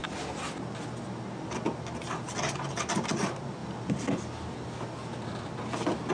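Plastic airbag lid with a metal backing plate being handled and turned over: scattered light clicks, rustles and scrapes, with one sharper knock about four seconds in, over a low steady hum.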